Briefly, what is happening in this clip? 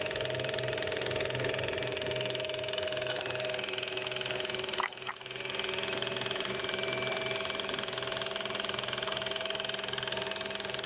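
SunSir SS-T4 industrial sewing machine's motor running with a steady hum and a high steady tone.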